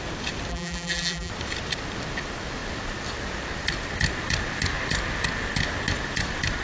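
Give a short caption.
Claw hammer driving a nail through a metal roof clip into asphalt shingles.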